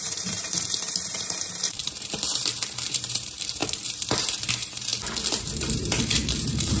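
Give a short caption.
Bacon pancake frying in a small rectangular tamagoyaki pan: a steady sizzle with scattered clicks and knocks.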